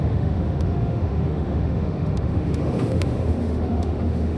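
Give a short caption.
Steady low rumble of a car heard from inside its cabin as it drives slowly, with a faint steady hum and a few scattered light ticks.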